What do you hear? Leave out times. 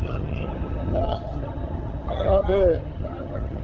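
Steady low hum of a five-car LNER Azuma train standing at the platform, with indistinct voices and occasional sharp knocks over it.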